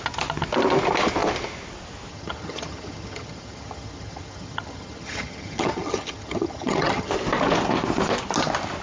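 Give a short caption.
Handling noise from a cardboard toy box with a plastic window being turned over in the hands.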